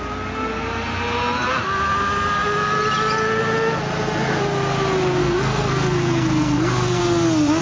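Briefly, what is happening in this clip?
A Suzuki sport motorcycle's engine being revved while standing still. The pitch first climbs gradually.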